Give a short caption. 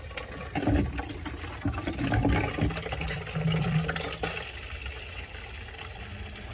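Garden hose running water into a plastic pump sprayer's tank, a low steady wash.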